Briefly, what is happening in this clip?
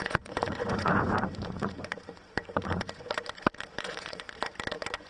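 Heavy downpour pouring down, a dense crackle of raindrops hitting nearby surfaces.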